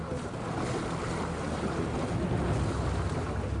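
Sea water splashing and churning as players paddle on inflatable rings, with wind on the microphone. The noise is steady throughout.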